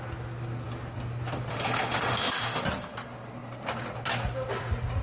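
Automatic manju-baking machine running: a steady low hum with scattered clicks and knocks of its moving parts, and one louder rasping noise about two and a half seconds in.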